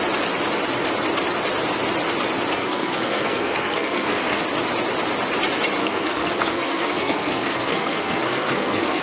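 Automatic chewing gum wrapping machine running at speed: a loud, steady, dense mechanical clatter of rapid clicks from its feed, folding head and rotary turret.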